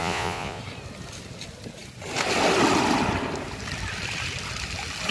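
Small, gentle waves washing up a beach of smooth round pebbles (mongdol) and drawing back, the stones rattling as they roll in the water. The wash swells about every three seconds: at the start, about two and a half seconds in, and again at the end.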